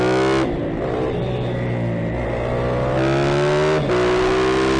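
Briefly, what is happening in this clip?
YCF pitbike's single-cylinder four-stroke engine under race throttle, revving up and falling back over and over as the rider accelerates out of corners and rolls off for the next.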